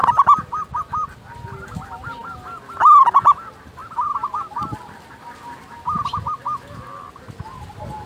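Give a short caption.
Zebra dove (local perkutut) cooing.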